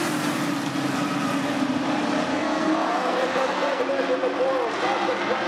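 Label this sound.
race trucks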